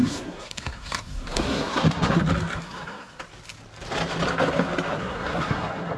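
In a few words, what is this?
engine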